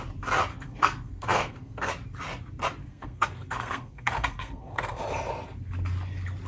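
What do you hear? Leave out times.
Close-up chewing of crisp raw salad, a quick, uneven run of crunches all the way through.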